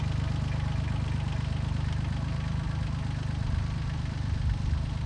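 Small Kubota tractor's engine running steadily as it pulls a roller dibbler along the row, with an even rhythmic pulse. The sound cuts off abruptly near the end.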